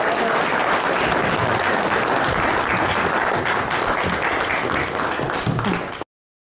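Audience applauding with dense clapping that eases slightly and then cuts off abruptly about six seconds in.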